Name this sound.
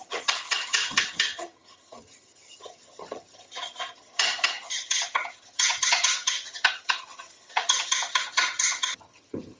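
scraping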